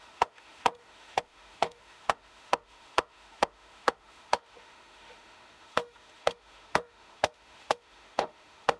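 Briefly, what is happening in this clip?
An axe chopping into a split log to hew it flat.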